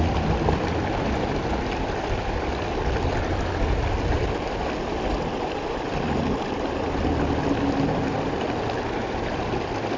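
A creek running steadily, with water swishing in a plastic gold pan as it is swirled and shaken.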